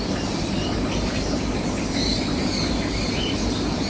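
Steady hum of aquarium air pumps and filters, with faint short high chirps several times.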